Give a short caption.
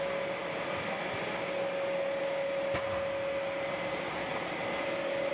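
A two-layer blown film extrusion line running: a steady rushing hum with a constant mid-pitched whine.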